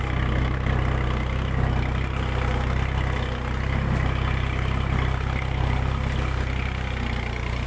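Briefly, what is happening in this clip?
Tractor engine running steadily under load, pulling a tine cultivator through the soil, heard from close on board.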